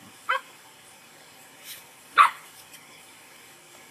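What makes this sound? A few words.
dog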